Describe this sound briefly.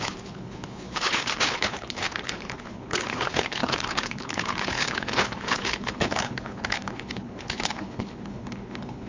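Disposable plastic gloves and a plastic bag crinkling in irregular bursts as meat is handled and bagged, over a steady low hum.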